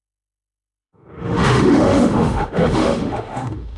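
The MGM logo's lion roar: a recorded lion roaring, beginning about a second in after silence. It comes in two long roars with a brief break between them, and is quieter near the end.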